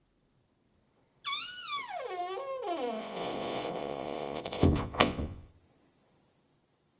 Soundscapes > Indoors
Creaking wooden door v01
Wooden room door creaks when closing